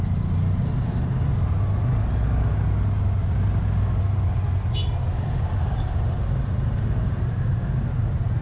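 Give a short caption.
Motorcycle and scooter traffic close around, their engines running in a steady low rumble.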